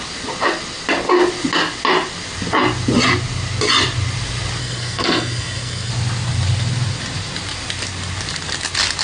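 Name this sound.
wok stir-frying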